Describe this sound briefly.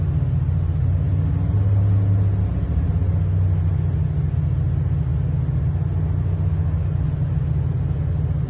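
Heavy dredging excavator's engine and hydraulics working a bucket, heard inside its cab.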